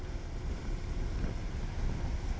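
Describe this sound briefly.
Cat CS433E smooth drum roller's diesel engine running steadily as the machine works over dirt subgrade.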